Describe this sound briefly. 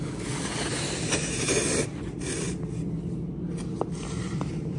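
Snow shovels with plastic blades scraping over a paved path, pushing snow into a pile in several long strokes.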